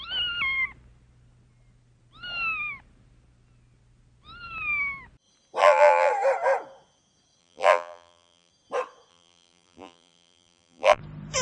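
A kitten meowing three times, each meow a short call falling in pitch. Then a dog barking: a quick run of barks, followed by four single barks about a second apart, one of them faint.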